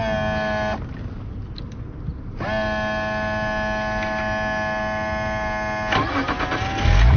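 Honda outboard motor running with a steady pitched hum that winds down and stops about half a second in, then restarts about two and a half seconds in and settles at once into a steady idle. Near the end a loud low rumble covers it.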